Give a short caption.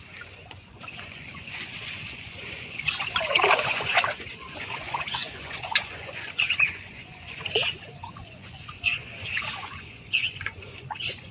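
Water trickling and splashing as a fine nylon gill net is lifted and picked over by hand in flooded paddy water.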